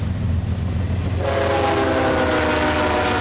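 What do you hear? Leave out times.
CSX ES44DC diesel locomotive's air horn blowing a chord at a grade crossing.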